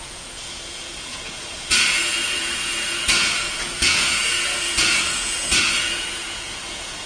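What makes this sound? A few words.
steam locomotive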